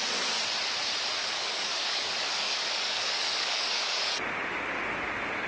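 Steady loud hiss, with a sudden change about four and a half seconds in: the high part drops away and a low rumble comes in.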